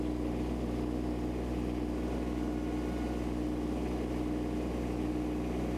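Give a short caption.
Baumalight TRL620D mini tracked skid steer's engine running steadily at a constant speed while the machine carries a load of crates on its pallet forks.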